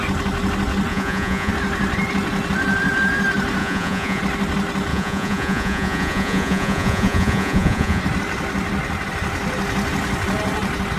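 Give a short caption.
Simulated engine idling sound of a toy RC cable-shovel crawler crane: a steady low drone with a fast, even pulse.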